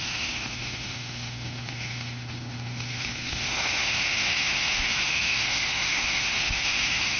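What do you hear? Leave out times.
A New York strip steak sizzling as it sears in hot beef tallow in a cast iron skillet.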